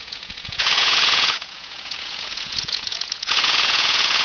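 Airsoft rifle firing two full-auto bursts, each about a second long: one about a second in and one near the end.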